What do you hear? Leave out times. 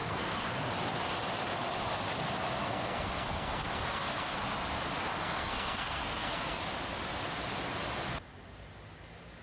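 Motorway traffic in heavy rain: a steady hiss of tyres throwing spray off the wet road, with the low rumble of passing lorries.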